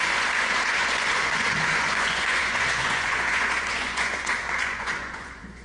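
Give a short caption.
Audience applauding.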